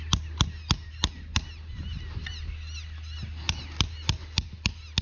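Sharp knocks in two quick runs, about three a second, with a pause of about two seconds between them. Birds call in the pause, over a low steady hum.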